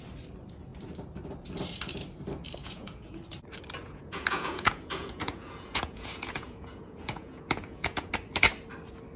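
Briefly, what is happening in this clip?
Computer keyboard being typed on.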